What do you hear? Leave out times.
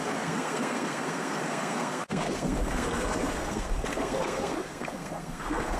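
River current rushing around rocks, a steady hiss of moving water.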